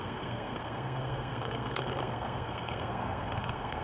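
Garden hose left running on the ground, water pouring out in a steady hiss, with one short click about two seconds in.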